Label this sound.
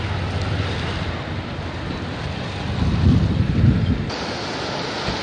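car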